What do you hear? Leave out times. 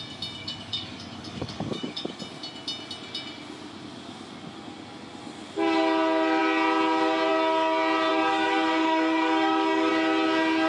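Union Pacific diesel freight locomotives sounding their multi-chime air horn for a grade crossing.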